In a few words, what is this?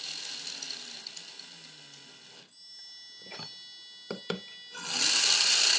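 motor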